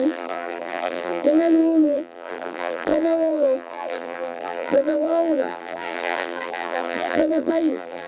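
A woman calling out through a microphone in drawn-out phrases, each rising and falling in pitch, about every second and a half, over the chatter of a crowd.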